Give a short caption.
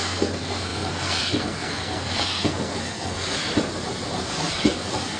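GWR 6400 class pannier tank locomotive 6430 pulling away under steam: a loud steady hiss of escaping steam over short exhaust beats that come quicker as it gathers speed.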